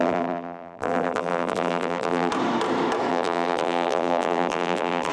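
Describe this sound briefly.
Hammer blows on a car's steel body panel, the inner wheel arch and sill being straightened.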